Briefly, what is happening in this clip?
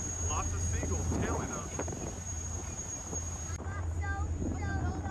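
Wind buffeting the microphone on a ferry's open deck over a steady low rumble, with voices heard briefly now and then.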